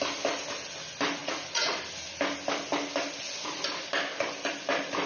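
Metal spatula scraping and knocking against the inside of a pressure cooker in repeated strokes while stirring masala, which sizzles steadily as it fries.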